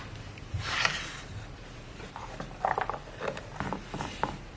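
Wooden cutting board being set down and shifted on a stone countertop: two short scraping swishes about a second apart, then a few soft, scattered clicks and taps.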